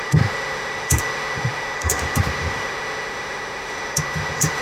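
Typing on a computer keyboard: about ten scattered, irregular keystrokes, the loudest about a third of a second in. Under them runs a faint steady high-pitched tone with hiss.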